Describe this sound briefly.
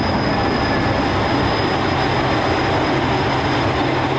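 Super Hakuto diesel express train pulling into a station platform.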